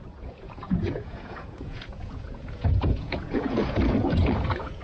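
Water lapping and slapping against the hull of a small fiberglass boat drifting at sea, with a few heavy knocks: one about a second in, and louder ones about three seconds and four seconds in.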